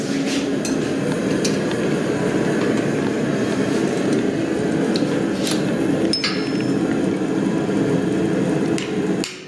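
Gas forge burner running with a steady roar, with occasional metallic clinks of blacksmith's tongs on hot steel. Near the end the roar drops away and a few sharp hammer strikes ring out as a chisel is driven into hot steel on the anvil.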